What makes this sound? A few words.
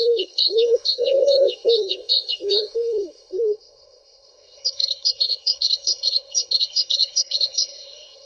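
birds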